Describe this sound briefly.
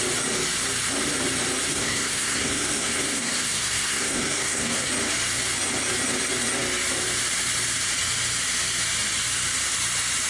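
Hose-fed hand die grinder running with a loud, steady hiss while the teeth of a band-saw blade are ground.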